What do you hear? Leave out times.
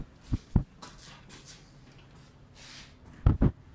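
Scattered sharp knocks and clicks at irregular intervals, with a few short rustles in between.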